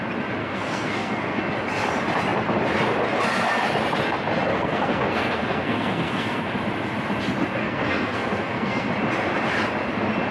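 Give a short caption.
Double-stack intermodal freight train rolling past.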